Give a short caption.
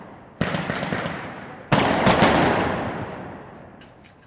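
WECO Cyborg 21-shot, 25 mm firework battery firing its shots.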